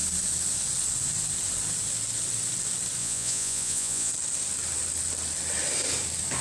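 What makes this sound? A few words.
frying oil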